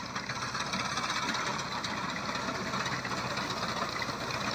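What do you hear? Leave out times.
Tractor engine running under load while its front-mounted reaper cuts standing wheat.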